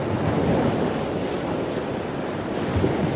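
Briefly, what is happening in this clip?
Surf washing and wind.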